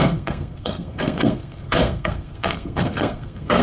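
Irregular series of about a dozen sharp knocks and clicks, roughly three a second, each with a short ringing tail, from a gramophone turntable played as an improvised instrument.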